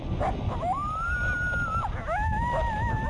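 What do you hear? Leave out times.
Wind buffeting the microphone.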